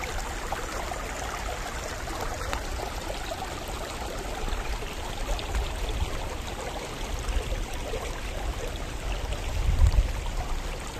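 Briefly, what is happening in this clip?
Shallow woodland stream flowing, a steady faint rush of running water.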